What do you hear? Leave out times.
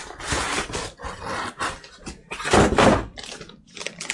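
A cardboard vinyl-record mailer being handled and opened: packing tape tearing and cardboard rubbing and crinkling, with a few sharp knocks.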